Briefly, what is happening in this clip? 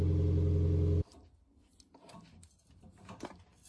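2005 Toyota Prius's 1.5-litre four-cylinder engine running through a straight pipe with no muffler.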